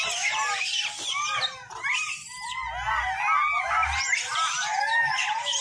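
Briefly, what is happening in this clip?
A troop of rhesus macaques squealing and screaming, with many short, arching high-pitched calls overlapping without a break.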